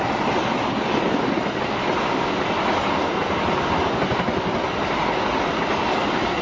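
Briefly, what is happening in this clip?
Diesel-electric locomotive hauling a passenger train past: the engine drone grows louder as it approaches.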